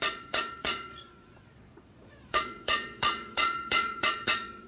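Hammer striking the steel rim of an exhaust-brake air chamber, peening the old crimp closed again around a new rubber diaphragm. Sharp ringing metal-on-metal blows about three a second: four at the start, a pause of about a second and a half, then a run of eight more.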